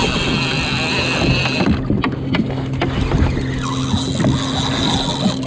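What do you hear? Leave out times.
Yamaha WaveRunner jet ski engine idling with a steady low hum, over a noisy haze of water and wind.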